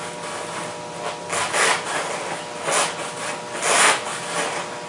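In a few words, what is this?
motorcycle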